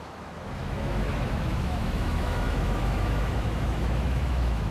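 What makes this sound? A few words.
traffic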